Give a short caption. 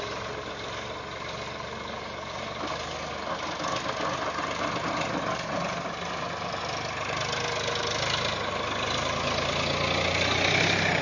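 Sonalika DI 745 tractor's three-cylinder diesel engine running steadily under load as it pulls a cultivator through soil.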